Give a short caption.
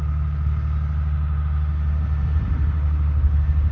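Komatsu PC200 hydraulic excavator's diesel engine running with a steady low drone as the machine swings.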